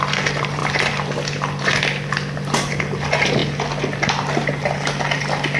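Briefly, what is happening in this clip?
Two pit bulls chewing raw duck necks, with wet chewing and a quick run of short crunches and cracks as the bones break, over a steady low hum.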